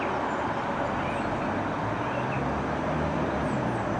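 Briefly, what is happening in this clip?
ScotRail Class 385 electric multiple unit pulling away, its traction motors giving a whine that slowly rises in pitch as it draws off and fades into a steady rail rumble.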